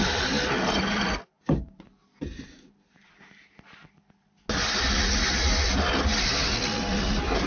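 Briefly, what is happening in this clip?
Workshop power tools cutting and drilling a pen blank.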